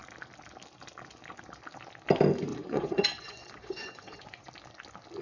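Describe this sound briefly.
Chicken curry simmering in a frying pan, its liquid bubbling and popping in fine, continual ticks. A few louder knocks and rustles come as sliced onion is tipped in and the pan is handled.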